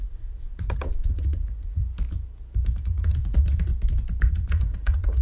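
Typing on a computer keyboard: a run of quick, irregular key clicks with dull low thuds beneath them.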